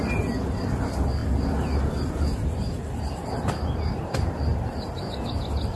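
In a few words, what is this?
insect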